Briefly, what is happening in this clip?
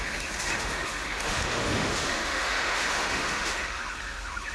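Small sea waves breaking and washing up a shingle beach.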